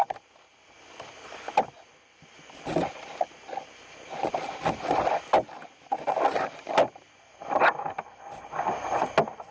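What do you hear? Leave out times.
Hide being pulled off a large catfish by hand: squeaky rubbing and tearing of the skin, broken by many sharp knocks and slaps of the fish and hands on the table.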